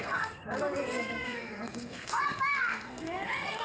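Children's voices calling and chattering, loudest a little past the middle.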